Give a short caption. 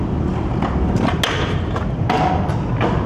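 Stunt scooter wheels rolling over hard ground, with several sharp clacks as the scooter strikes the ground.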